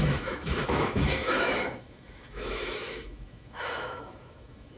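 Heavy breathing, out of breath after a set of jumping jacks: a long breath followed by two shorter ones, with one sharp knock about a second in.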